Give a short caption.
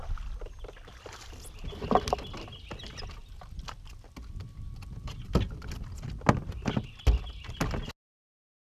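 Wind and water rumble around a fishing kayak on the water.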